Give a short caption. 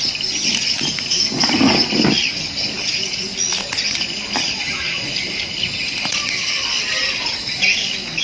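Scissors snipping the legs off a giant freshwater prawn.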